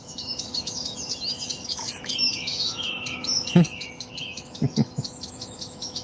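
Several songbirds singing at once, a busy chorus of quick chirps and warbles, broken by a few sharp short clicks about halfway through.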